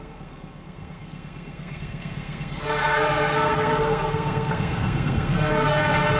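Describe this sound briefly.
Diesel locomotive's multi-tone horn sounding in three long blasts over the low rumble of a passing train.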